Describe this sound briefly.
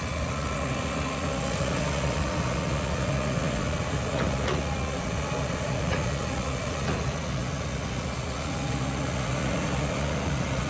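Komatsu PC360NLC-10 excavator's six-cylinder diesel engine running steadily while the boom, arm and bucket are worked, with a pump whine that shifts in pitch and a few sharp knocks.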